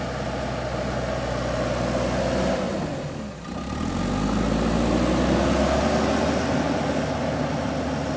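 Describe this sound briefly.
JCB 3DX backhoe loader's diesel engine running under load as the machine pushes and carries soil with its front bucket. The engine note drops and picks up again several times.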